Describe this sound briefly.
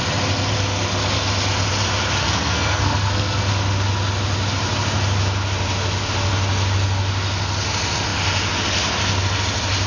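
Norfolk Southern mixed freight train rolling past.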